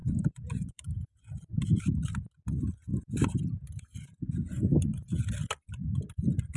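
A long knife blade poking and scraping into a crevice of coral rock, giving irregular clicks and knocks of metal on rock, over uneven low rumbling.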